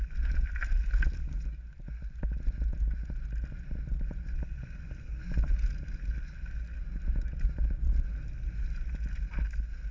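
Mountain bike descending a rocky dirt singletrack at speed: wind buffeting the microphone with a steady rumble, over a continual rattle of small knocks as the bike and tyres run over stones and roots.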